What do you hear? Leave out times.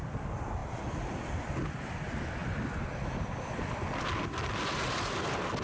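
VDL Futura touring coach driving past, its diesel engine and tyres heard through wind buffeting the microphone.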